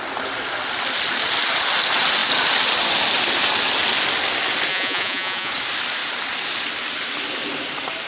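A car passing on a slushy, snow-covered street: the hiss of its tyres through wet slush swells over a couple of seconds, peaks, then slowly fades.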